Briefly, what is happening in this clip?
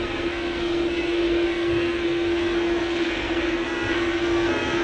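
Boeing 787-9 airliner taxiing past with its twin turbofan engines at taxi power: a steady engine drone with one strong held tone.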